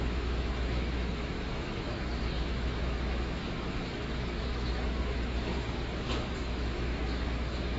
Unknown birdsong, Binaural recordings, Sony PCM D50 + Soundman OKM II
Beitou District, Taipei City, Taiwan